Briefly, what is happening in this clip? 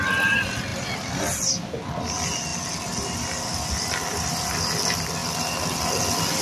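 Gas string trimmer engine running while cutting grass, its pitch rising and falling as it is throttled up and down.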